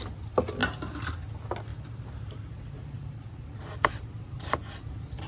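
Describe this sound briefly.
Knife cutting tomatoes on a wooden chopping board.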